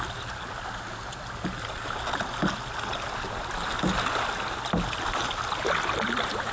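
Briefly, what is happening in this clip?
Small waves lapping and slapping against the hull of a fishing kayak, over a steady low rumble, with a few short sharp knocks scattered through.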